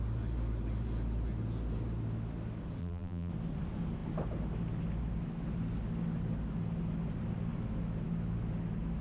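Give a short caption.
Fishing boat's engine running steadily, a constant low hum with wind and water noise over it.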